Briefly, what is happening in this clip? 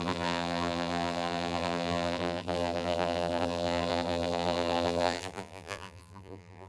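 Cordless drill spinning an ice auger as it bores a test hole through the ice, a steady whir and scrape of cutting ice.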